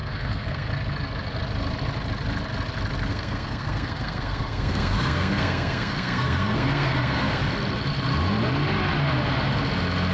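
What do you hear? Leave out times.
1955 Jaguar XK140's 3.4-litre twin-cam straight-six on its cold-start fast idle with the auxiliary starting carburettor working, a steady engine note under a hiss.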